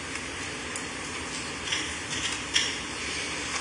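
Steady hiss of courtroom room tone, with a few brief light clicks or rustles in the middle.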